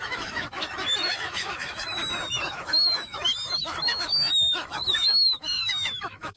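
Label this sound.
birds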